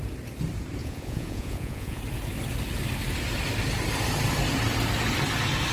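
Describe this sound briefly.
Outdoor background noise: a low, uneven rumble.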